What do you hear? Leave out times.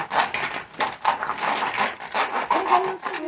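Plastic toys clicking and clattering as they are handled.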